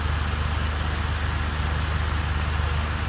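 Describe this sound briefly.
Electric pedestal fan running steadily, a constant low hum with a rush of moving air.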